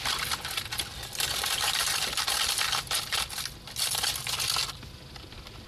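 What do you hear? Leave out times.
Hard plastic tackle clattering and clicking as someone rummages through a bass boat's console compartment for a replacement jerkbait.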